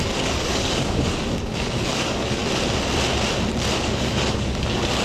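Hard, wind-driven rain from a hurricane pouring steadily, with gusts buffeting the microphone.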